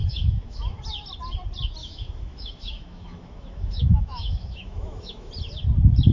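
Small birds chirping in quick, short calls, several a second. Beneath them a low rumble on the microphone swells briefly about three and a half seconds in and again near the end.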